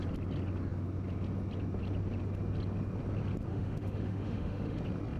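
Yamaha FJR1300 motorcycle's inline-four engine running steadily at cruising speed, a constant low hum, with wind rushing over the bike-mounted microphone.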